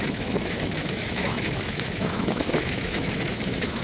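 Rain falling in a steady hiss, with many small ticks of drops hitting close to the microphone.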